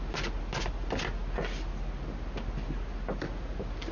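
A deck of tarot cards being shuffled in the hands: a run of crisp card snaps about every half second for the first two seconds, then two more near the end.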